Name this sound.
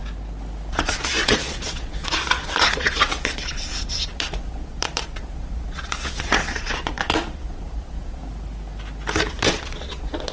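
paper packaging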